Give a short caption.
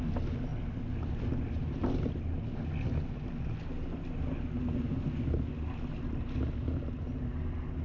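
A car driving at a steady pace: a steady low rumble of engine and tyre noise, with a few faint ticks.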